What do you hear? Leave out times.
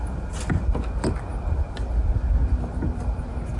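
Scattered clicks, knocks and thunks of fittings, lines and a mast being handled against a kayak hull during rigging.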